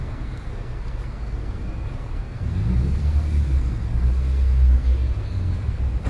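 Low engine rumble of a double-decker bus going by, swelling about two and a half seconds in and easing off near the end.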